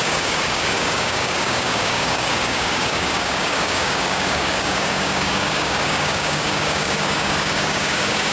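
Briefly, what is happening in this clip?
Steady rush of wind over the microphone in flight, with a faint low hum underneath.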